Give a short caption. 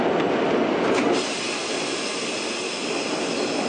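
R42 subway car heard from inside, running through the tunnel: a steady rumble and rattle of wheels on rail.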